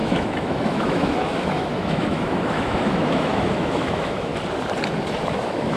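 Sea waves surging and washing across a flat rock shelf, the water foaming over it, with wind buffeting the microphone.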